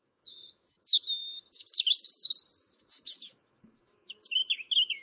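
Lovebirds chattering: a quick string of high chirps and squeaky calls, with a brief pause about three and a half seconds in.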